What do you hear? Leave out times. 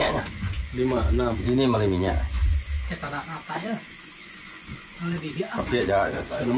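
Steady high-pitched chorus of night insects, with people talking quietly in the background.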